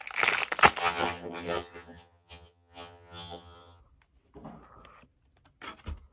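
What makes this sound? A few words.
card pack wrapper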